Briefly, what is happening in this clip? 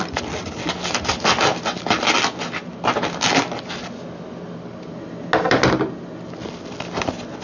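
Brown paper LindHaus vacuum cleaner bag being cut and torn open along its length, the stiff paper crinkling and crackling in several spells.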